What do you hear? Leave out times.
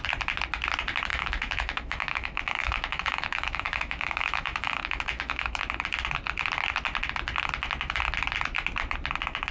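Fast typing on a Monsgeek M3 TKL mechanical keyboard with lubed Akko Crystal Silver switches, lubed stabilizers, PE foam and a tape mod: a dense, steady stream of keystroke clacks with a full sound.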